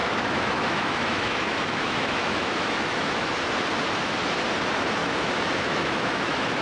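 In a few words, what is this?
surf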